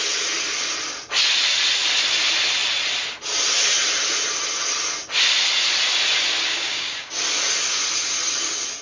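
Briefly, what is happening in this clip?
Deep, forceful Wim Hof method breathing.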